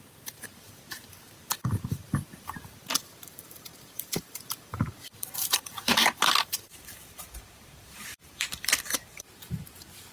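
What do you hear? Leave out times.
Hands squishing, poking and pulling apart slimes, including bead-filled floam, with sticky crackling, popping and tearing sounds and scattered sharp clicks.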